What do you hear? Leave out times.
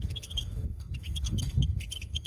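European goldfinch twittering in short runs of high chirps.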